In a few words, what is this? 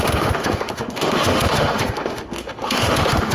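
lawn mower engine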